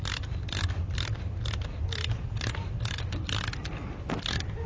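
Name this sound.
ratchet wrench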